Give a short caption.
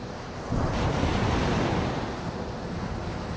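Ocean surf.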